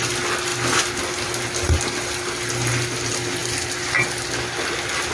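Two sharp clinks of a knife against a plate as a slice of flan is set down, the second with a short ring. Under them runs the steady soft hiss of the last light rain.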